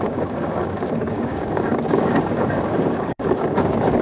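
Monotype XV ice yacht sailing fast: a steady rush of wind and runner noise over the ice, with scattered small knocks and rattles. The sound cuts out for an instant about three seconds in.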